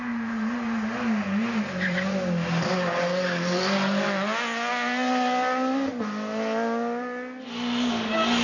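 Rally car engines at full throttle: a car accelerates hard, its engine note rising and falling through gear changes. After a short break about seven and a half seconds in, another car revs with quick dips and rises in pitch.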